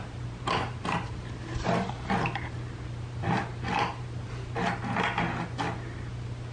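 Battery-operated cheese-shaped cat toy running, its mechanism making irregular clicks and knocks about twice a second, over a low steady hum.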